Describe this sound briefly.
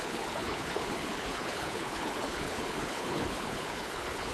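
Small rocky mountain creek running over stones, a steady rush of water.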